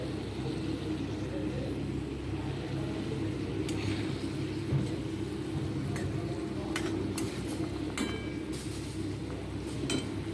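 Fish curry gravy sizzling and bubbling in a pan over a steady low hum, with a metal spatula scraping and knocking against the pan several times in the second half as fried fish pieces are turned in the gravy.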